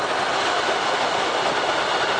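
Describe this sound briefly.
Postojna Cave's tourist mini-train running steadily through the cave, heard from aboard: a continuous rumble and clatter of wheels on rails.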